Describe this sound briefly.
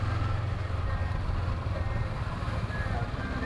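Honda CB500X's parallel-twin engine running while riding at low speed: a steady low rumble.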